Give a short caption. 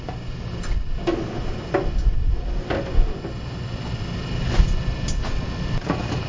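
Wire mesh strainer knocking against the stainless deep fryer and a metal tray as fried twisted glutinous rice doughnuts are scooped out and tipped onto the tray: a dozen or so irregular sharp clacks over a steady low hum.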